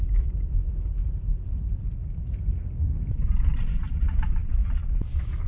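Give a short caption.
Honda CR-V driving on a gravel road, heard from inside the cabin: a steady low rumble of tyres on gravel and engine.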